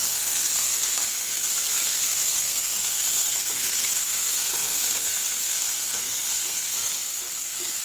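Green chillies and cumin seeds sizzling in hot oil in a stainless steel kadai as they are stirred with a wooden spatula: a steady frying hiss.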